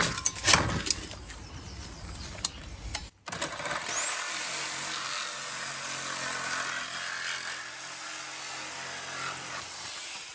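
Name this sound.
reciprocating saw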